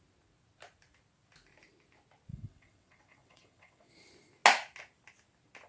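Small clicks and taps of a thin Phillips screwdriver and a plastic model train body being handled while working at a stubborn retaining screw. There is a soft low thump about two and a half seconds in, and a sharp click just before five seconds that is the loudest.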